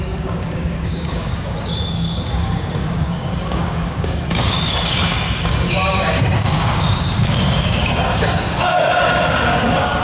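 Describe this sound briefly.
Badminton play in a sports hall: racket strikes on the shuttlecock as sharp clicks, sneakers squeaking briefly on the court floor, and indistinct players' voices, all echoing in the hall.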